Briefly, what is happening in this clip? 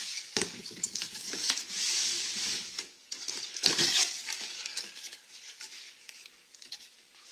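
Packaging crinkling and rustling as new disc brake parts are unwrapped from their boxes by hand, in irregular spells, with a few sharp knocks.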